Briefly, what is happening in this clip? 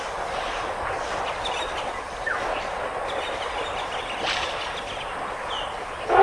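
Elephant trumpeting.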